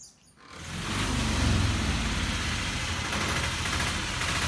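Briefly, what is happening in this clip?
Birds chirp faintly.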